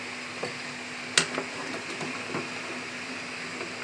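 A spoon stirring thick kheer in an aluminium pot, knocking softly against the pot several times, with one sharp click about one and a half seconds in. A steady hiss runs underneath.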